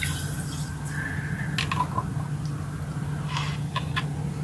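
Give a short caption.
Bleach squirted from a pipette into a glass beaker of hydrochloric acid and gold-plated fingers, heard as faint drips and small scattered clicks over a steady low hum. The bleach is added to speed up the dissolving of the gold.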